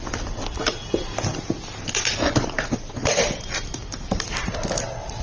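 A small blade cutting and scraping through plastic wrap and packing tape on a cardboard box: scattered scrapes, crinkles and sharp clicks, the sharpest about two and three seconds in.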